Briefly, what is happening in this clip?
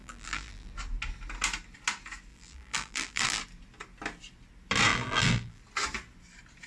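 Hard plastic clicking, scraping and rattling in irregular bursts as the casing of a Kaufel BRIO+ emergency exit light is handled and its clear plastic base is unclipped from the body.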